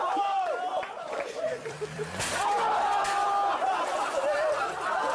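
Several people talking and calling out over one another, with a short noisy burst just under two and a half seconds in.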